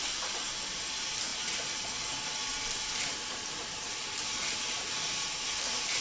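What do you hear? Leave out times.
Syrup bottle filling and capping machine running.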